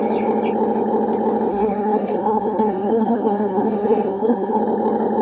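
Radio-controlled excavator and bulldozer running their electric motors and hydraulic pump, a loud steady buzzing whine with a fast pulse.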